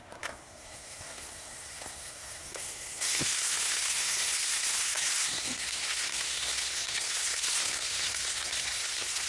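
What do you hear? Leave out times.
Beef tenderloin steak searing in a cast iron skillet over a wood fire.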